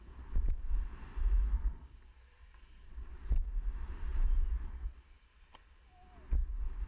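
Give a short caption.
Wind rushing over a BMX rider's GoPro microphone in surges as the bike rolls over dirt jumps, with tyre noise on packed dirt and a few sharp knocks from landings.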